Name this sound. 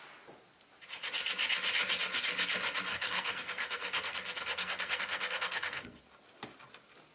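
sanding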